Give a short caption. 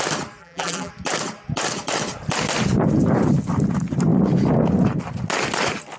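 Rapid pistol fire from a red-dot-sighted Carry Optics competition handgun: dozens of shots in quick strings, with brief pauses between positions.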